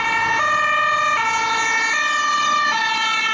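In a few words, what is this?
siren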